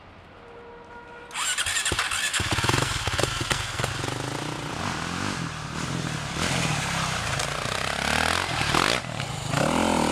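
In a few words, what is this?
motorcycle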